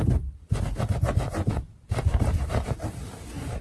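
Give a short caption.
Fingers tapping and scratching fast on a shaggy faux-fur rug.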